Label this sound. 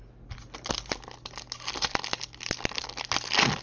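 foil wrapper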